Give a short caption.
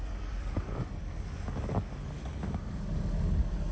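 Steady low hum of a vehicle engine idling.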